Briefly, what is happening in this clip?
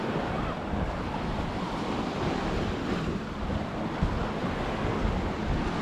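Small waves breaking and washing up on a sandy beach in a steady wash, with wind buffeting the microphone.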